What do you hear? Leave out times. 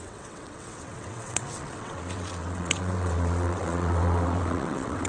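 Weeds and grass being torn up by hand, rustling, with a few sharp snapping clicks.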